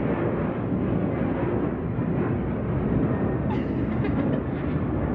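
Jet airliner passing overhead on its approach to or departure from a nearby airport: a loud, steady roar of engine noise with no breaks.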